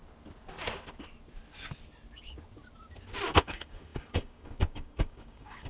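Knocks and clicks of an open dishwasher being handled as its door is lifted closed. The loudest knock comes about three and a half seconds in, with a run of sharper clicks after it and a brief high squeak about a second in.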